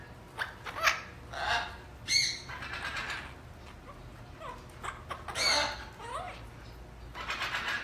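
Parrots in a bird shop squawking and chattering in about ten short calls, some sliding up or down in pitch. Among them is a Derbyan parakeet talking.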